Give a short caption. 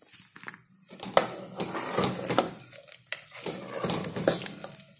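Steel ladle stirring thick curry in a pressure cooker pot, clinking and scraping against its metal sides.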